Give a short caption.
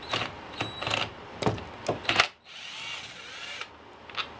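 Cordless drill-driver running in short bursts to back out the screws of a chainsaw's recoil starter cover, among clicks and knocks of tools and plastic and metal parts being handled.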